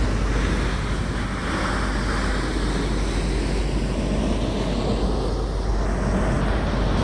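Fingertips rubbing and scratching a soft, fluffy plush blanket close to the microphone: a steady, dense rustle with a deep rumble underneath.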